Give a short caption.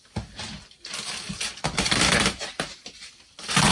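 Rummaging through plastic storage boxes and bags: rustling and knocking in several short bursts.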